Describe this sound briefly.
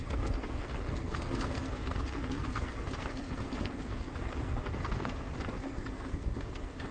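Mountain bike riding fast down a dry dirt singletrack: knobby tyres rolling over dirt and loose stones, the bike rattling over the bumps, and wind rushing over the microphone.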